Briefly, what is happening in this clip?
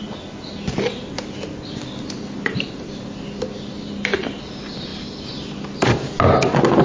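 Head-massage tapping on a person's head: a few scattered taps and a short rubbing burst.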